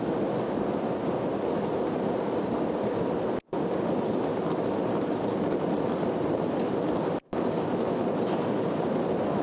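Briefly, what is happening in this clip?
Hundreds of small DC motors on a wall of cardboard boxes, each swinging a ball on a wire against its box, together making a dense, steady rattling buzz.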